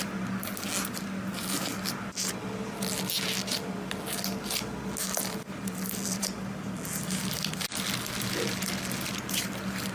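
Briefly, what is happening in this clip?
Fingers pressing and stretching a foam-bead slime (floam with small polystyrene balls), giving a dense, continuous crackling and popping over a steady low hum.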